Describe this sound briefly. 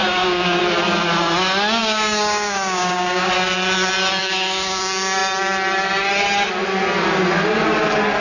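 Classic racing motorcycles passing at speed one after another, several engines at once, their pitch rising and falling as they rev and go by.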